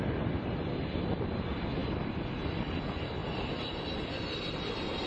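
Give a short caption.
Boeing 777-300ER's GE90 turbofan engines at approach power, the airliner passing low and close on final approach with landing gear down.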